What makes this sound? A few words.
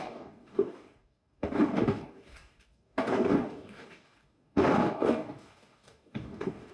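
shovel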